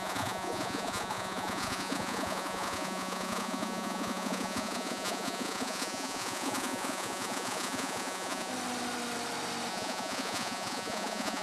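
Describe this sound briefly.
John Deere 8120 tractor's six-cylinder diesel engine running as the tractor is driven, its pitch rising and falling several times with engine speed.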